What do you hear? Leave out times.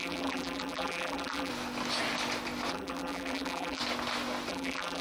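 Rummaging in a bag to get out a REM pod.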